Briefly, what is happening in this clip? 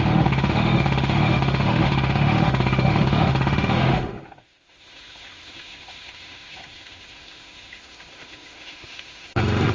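1989 Mercury 100 two-stroke outboard, cowling off, running steadily at a fast idle of roughly 1200 to 1400 rpm.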